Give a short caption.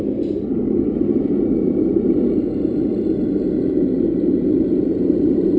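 Simulated truck engine sound from an EssOne sound module in a Tamiya CC-01 Unimog RC crawler, running steadily as the truck crawls and swelling and dipping with the throttle.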